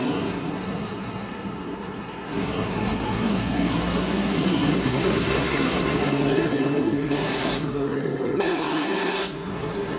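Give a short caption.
Truck and bus engines close by: a truck's engine rises in pitch as it draws near.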